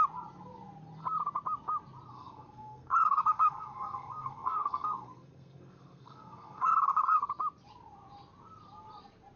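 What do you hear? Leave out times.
Zebra dove (perkutut) singing vigorously.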